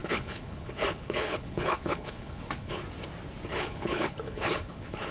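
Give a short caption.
Staedtler Mars Lumograph graphite pencil sketching on paper: a run of quick, irregular scratchy strokes as short lines are drawn one after another.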